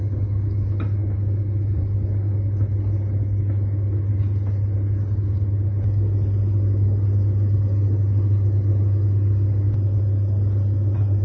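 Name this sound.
mixing bowl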